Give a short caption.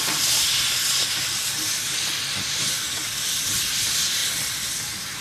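Steady hiss of escaping steam from a QJ-class 2-10-2 steam locomotive as it moves slowly through the depot.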